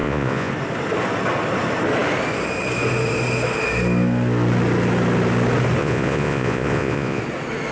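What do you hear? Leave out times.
Poyatos Novabloc concrete block production line running: a loud, steady machinery din.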